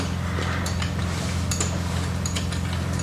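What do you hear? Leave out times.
Light, irregular metallic clicks and ticks as a brake hose's banjo bolt is fitted and turned with a wrench on a disc brake caliper, over a steady low hum.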